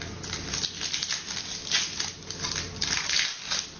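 Silver foil trading-card pack wrapper crinkled by hand as it is opened, an irregular crackling with the sharpest crinkles about two seconds in and just before the end.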